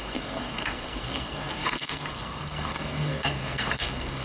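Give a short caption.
A man chewing a mouthful of navy-style macaroni (pasta with minced meat), close to the microphone. A few short, sharp wet mouth smacks and clicks are scattered through it.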